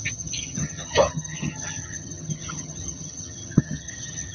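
Steady high-pitched insect chorus, with a few faint short calls and a sharp click near the end.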